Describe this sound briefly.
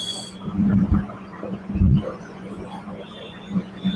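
Open conference-call microphone picking up scattered low thuds and rustles of someone moving, over a steady low electrical hum.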